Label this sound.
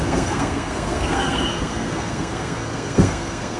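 subway train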